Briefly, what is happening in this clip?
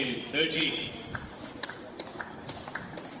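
Open-air tennis court between points, over a steady background noise.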